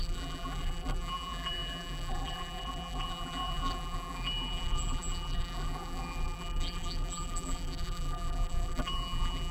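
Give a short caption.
Wind chimes ringing as the breeze sways them: many clear metal tones struck at irregular moments, overlapping and ringing on.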